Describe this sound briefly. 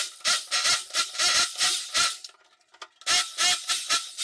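Corded electric rotary hammer with a chisel bit chipping ceramic wall tile and mortar, breaking them out around a shower mixer valve to expose the old valve for removal.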